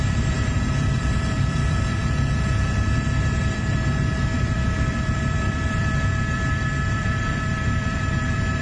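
Helicopter cabin noise: the engine and rotor running at a steady loud drone, with several constant high whines over a deep rumble.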